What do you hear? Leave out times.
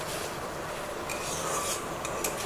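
Metal spatula scraping and stirring chopped banana stem around a wok, with a few faint clinks against the pan.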